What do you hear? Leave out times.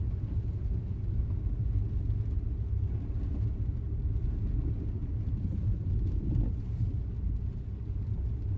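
Car driving slowly on a wet road, heard from inside the cabin: a steady low rumble of engine and tyres.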